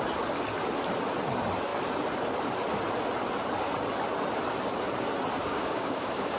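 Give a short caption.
Small mountain stream running over rocks in a little cascade: a steady, even rush of water.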